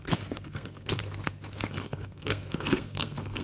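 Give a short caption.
Black plastic courier mailer bag crinkling and tearing as it is cut open with scissors and pulled off a cardboard box, with many short irregular snips and rustles.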